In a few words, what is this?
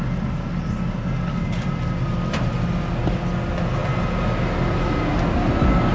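combine harvester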